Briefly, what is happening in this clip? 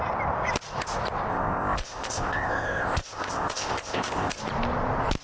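Two whips cracked in a two-handed freestyle routine: dozens of sharp cracks at an irregular pace, often several in quick succession, over steady background noise.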